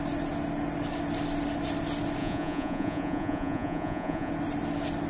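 A steady low electrical hum, with faint, brief rustles of a paper towel as a small aluminium carburetor cover is wiped and handled.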